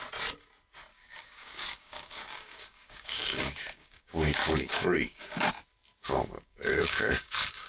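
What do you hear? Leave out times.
Cardboard retail box being pried open and foil-wrapped trading card packs slid out and handled: a string of short, intermittent scrapes and rustles.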